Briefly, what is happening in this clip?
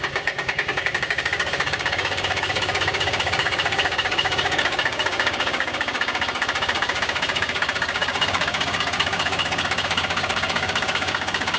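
Porsche-Diesel Junior tractor's single-cylinder air-cooled diesel engine running steadily, with a rapid, even knocking beat.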